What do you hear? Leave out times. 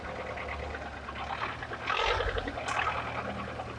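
A heavy off-road truck's engine running steadily as it crawls through boggy ground.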